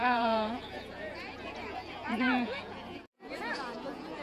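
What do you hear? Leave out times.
Several people chatting, voices overlapping.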